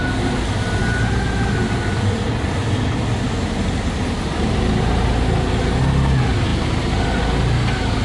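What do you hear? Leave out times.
Toyota 8FG50U forklift's propane engine idling steadily.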